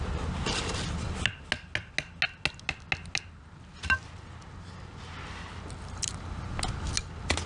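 Wooden baton knocking on the spine of a knife blade, driving it down through a stick of chestnut wood to split it. A fast run of sharp knocks comes about four a second, then a single knock, and a few more near the end.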